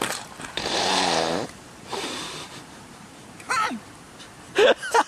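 Men's wordless vocal sounds: a drawn-out, breathy cry with falling pitch about half a second in, then several short, loud exclamations near the end.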